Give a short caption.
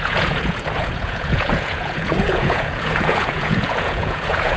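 Toyota LandCruiser 79 wading slowly through shallow water towing a caravan: water washing and swishing around its wheels over a steady low engine rumble.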